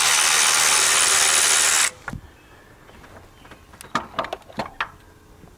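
Cordless electric ratchet spinning out an A/C compressor mounting bolt, running steadily and stopping sharply about two seconds in. A few light metal clunks and clicks follow as the freed compressor is handled and lifted out.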